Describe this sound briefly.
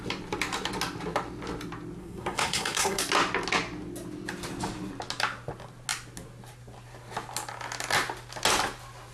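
Hands handling and unwrapping plastic toy packaging.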